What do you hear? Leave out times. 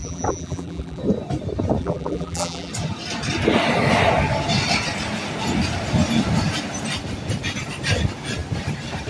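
A goods train of open box wagons passing close on the adjacent track, heard from the open door of a moving passenger train.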